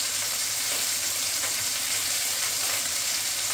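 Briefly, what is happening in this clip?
Sausages frying in a pan: a steady high sizzle.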